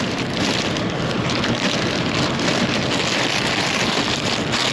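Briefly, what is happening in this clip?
Black plastic trash bag crinkling and rustling as hands grab and pull at it, a dense patter of small crackles.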